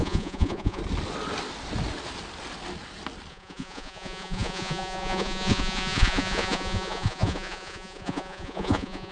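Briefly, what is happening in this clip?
Mountain bike rolling along a dirt trail covered in dry leaves: tyre noise over the leaves and ground, with frequent small knocks and rattles from the bike, and wind rumbling on the microphone.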